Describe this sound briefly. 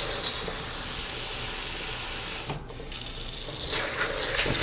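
Kitchen faucet running into a stainless steel colander of dried beans while hands stir and rub them, the beans rattling under the water stream.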